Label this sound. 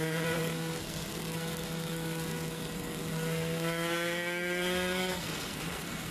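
race car engine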